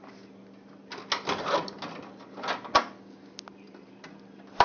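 Scrapes, knocks and a few sharp clicks of someone moving about and handling things, over a steady low hum. The scrapes bunch together about a second in, and the clicks are scattered near the end.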